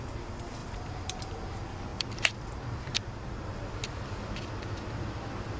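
Steady low rumble of distant road traffic, with several short sharp ticks scattered through it, the loudest a little before halfway.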